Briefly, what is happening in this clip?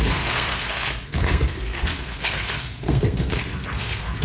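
Cardboard trading-card box and its plastic packaging being handled.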